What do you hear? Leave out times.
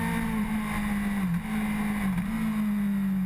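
Honda CBR1000RR inline-four sport-bike engine at full track pace, heard from the tank with heavy wind rush. The engine note falls through quick downshifts as the bike brakes, sinks lowest through a slow corner.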